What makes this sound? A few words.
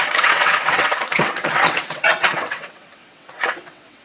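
bullets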